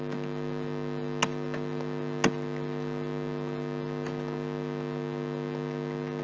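Steady electrical mains hum in the recording chain, with two faint short clicks about a second apart near the start, likely computer keyboard keystrokes.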